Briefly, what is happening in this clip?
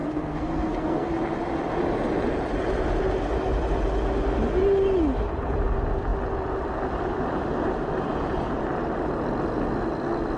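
Fat-tyre electric bike's motor whining under throttle. Its pitch climbs as the bike speeds up, holds.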